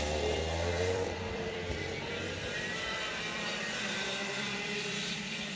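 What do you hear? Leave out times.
A pack of 100cc two-stroke racing kart engines lapping the circuit, several engine notes revving up and down over one another as the karts brake and accelerate through the corners.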